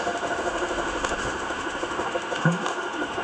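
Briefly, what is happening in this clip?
A steady mechanical hum with a fast, even ticking, heard underwater.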